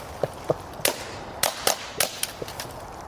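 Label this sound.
suppressed pistol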